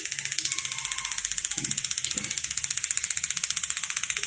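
Toyota stick-type ignition coil, driven by a coil tester, firing a spark plug in a rapid, even train of sharp ticking snaps: the coil is sparking steadily, the sign that it works.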